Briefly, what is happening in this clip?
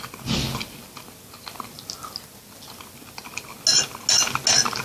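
Close-up chewing of fried sausage and porridge: faint, irregular clusters of short wet clicks and crunches, with quiet pauses between mouthfuls.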